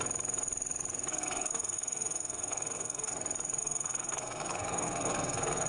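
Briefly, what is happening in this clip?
Milling machine running, its cutter taking a light skim cut across the crown of a hypereutectic aluminium piston. A steady machining noise with a high whine.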